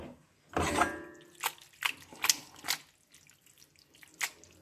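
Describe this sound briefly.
Mezze penne in a thick sauce being tossed in a metal frying pan: irregular wet slaps and sloshes as the pasta lands back in the pan.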